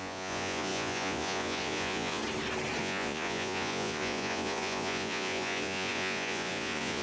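Steady hiss and rush of spray as a barefoot water-skier is dragged across the water behind a boat, holding a side boom, over the boat engine's steady hum.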